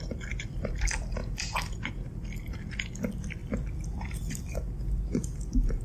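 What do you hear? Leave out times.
Close-miked mouth sounds of eating creamy cheese-and-mushroom pasta: slurping in noodles and chewing them with many small, wet, irregular clicks.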